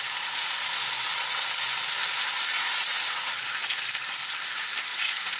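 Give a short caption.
Thin slices of beef (eye of round) sizzling steadily as they fry in a nonstick frying pan with chopped onion. A few light knocks come first.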